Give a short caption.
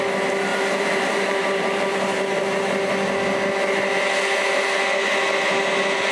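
Plastic-processing machinery running steadily, including a drum mixer churning plastic granules, with a constant hum of several steady tones.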